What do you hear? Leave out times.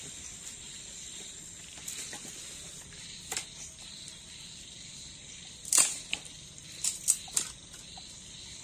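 Steady high-pitched drone of night insects, with scattered knocks and snaps as firewood sticks are handled.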